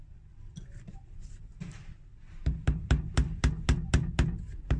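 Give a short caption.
A hammer tapping the metal pins of new top pieces into stiletto heels.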